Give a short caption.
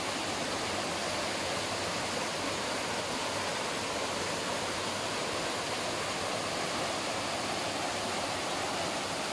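Waterfall rushing with a steady sound of falling water.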